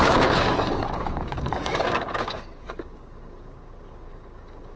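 Vehicle collision picked up by a dashcam: a loud crash with debris clattering, dying away over about three seconds into scattered rattles, then a quieter steady low rumble.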